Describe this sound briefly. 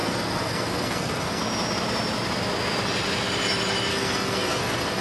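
A diesel-hauled passenger train rolling slowly past at close range, the locomotive's engine running steadily under the sound of the wheels on the track.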